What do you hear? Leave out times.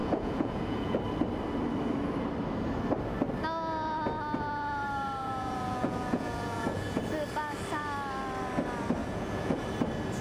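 Shinkansen bullet trains moving along the platform, with steady running noise.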